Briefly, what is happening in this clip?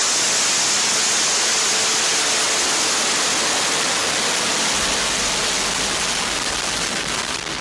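Soyuz rocket engines firing at liftoff: the four strap-on boosters and the core stage together make a loud, steady rushing noise.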